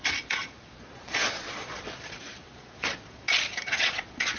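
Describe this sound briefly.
Hard objects repeatedly clinking and scraping against each other: many short, sharp knocks.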